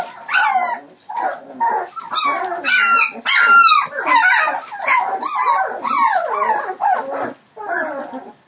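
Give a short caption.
Three-week-old Entlebucher Mountain Dog puppies whining and yipping in many short, overlapping high calls.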